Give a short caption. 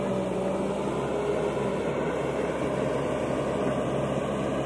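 Tata Hitachi EX200LC excavator's diesel engine running steadily under load while it digs and loads soil, with a few short knocks through it.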